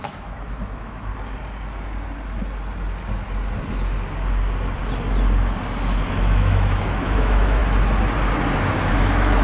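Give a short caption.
A car passing along the street.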